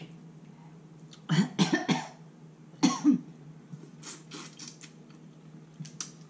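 A woman coughs in two short bouts about a second apart, then makes small wet mouth clicks and smacks as she eats seafood boil with her fingers.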